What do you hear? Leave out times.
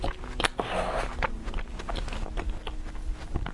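Close-miked mouth sounds of someone eating soft cream-filled mousse cake: wet, sticky clicks and lip smacks from chewing, with a couple of soft breaths through the nose.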